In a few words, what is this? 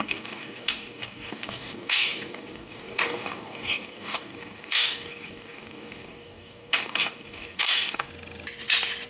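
pistol trigger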